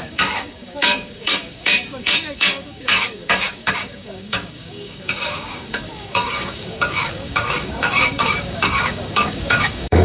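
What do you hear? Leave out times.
Metal spatulas striking and chopping chicken on a hot flat iron tawa griddle.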